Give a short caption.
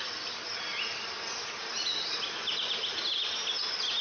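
Steady high-pitched insect buzzing.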